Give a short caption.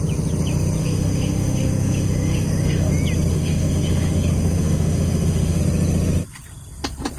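Toyota Land Cruiser engine idling steadily.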